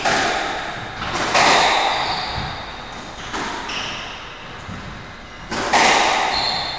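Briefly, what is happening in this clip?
Squash rally.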